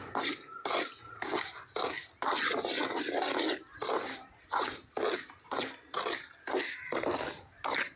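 A spatula scraping and stirring semolina roasting in ghee in a pan, in quick rasping strokes about twice a second, with a longer stretch of scraping around the middle.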